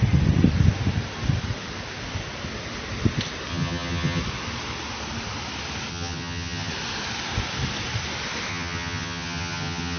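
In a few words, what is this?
wind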